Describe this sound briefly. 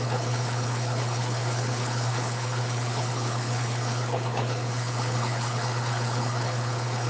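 Drill press running with a steady low hum while a freshly sharpened 3/32-inch bit drills through steel angle iron.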